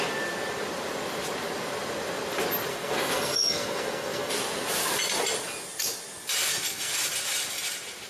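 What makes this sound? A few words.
train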